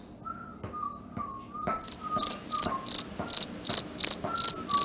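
Cricket chirping, about three high chirps a second, starting abruptly about two seconds in and stopping suddenly near the end, over a faint whistled tune.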